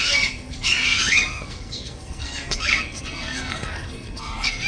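Birds calling: harsh squawks in the first half, then a quick run of rising-and-falling calls near the end.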